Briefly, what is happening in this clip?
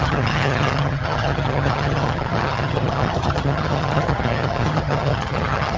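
Car of a 1902 side-friction wooden roller coaster running along its track: a steady rumble and clatter of its wheels on the wooden-track rails.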